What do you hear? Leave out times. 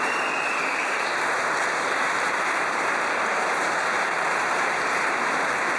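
Audience applauding steadily, a long unbroken stretch of clapping.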